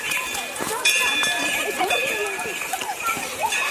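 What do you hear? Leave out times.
Crowd chatter as a line of people walks down a stony trail: many voices overlapping, with footsteps on the path and a faint steady high-pitched tone underneath.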